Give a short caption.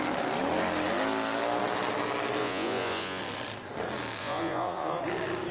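Turbocharged twin-cylinder drag-racing motorcycle engines running loud, revved up and down several times.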